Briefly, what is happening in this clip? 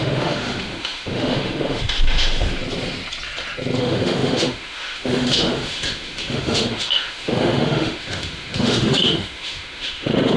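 French bulldogs and a Labrador cross growling in play, a long run of short rumbles one after another as they tussle over a toy.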